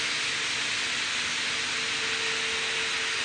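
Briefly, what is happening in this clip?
Aluminium glazing-profile end-milling machine running: large disc cutters and their motors spin with a steady whirring hiss and a low hum that swells and fades.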